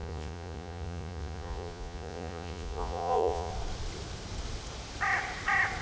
from/behind window, Mladinska, Maribor, Slovenia - september sounds
crows and others ...